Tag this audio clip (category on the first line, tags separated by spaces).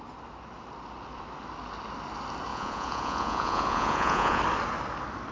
Sound effects > Vehicles
road car